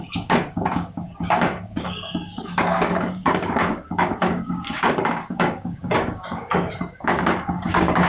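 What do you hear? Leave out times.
Black plastic spatula stirring vermicelli and vegetables through hot water in a dark nonstick pot.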